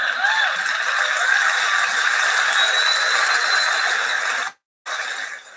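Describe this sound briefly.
A large audience applauding, with a few cheers rising over the clapping.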